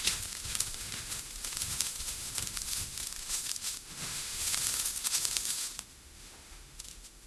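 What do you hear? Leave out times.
Dry, crispy soap curls rolled into a rosette being squeezed and crushed in the hands, giving irregular crackling and crumpling, with a couple of quieter stretches between squeezes.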